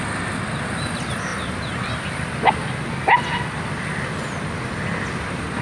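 Puppy yelping: a faint yip at the start, then two sharp yips about half a second apart near the middle, the second the loudest.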